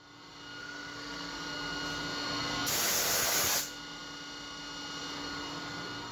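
CNC machining center spindle running as an end mill cuts a keyway slot in a metal shaft, a steady machine whine with several held tones and a rushing sound. About three seconds in, a loud hiss lasts about a second, then the steady running goes on.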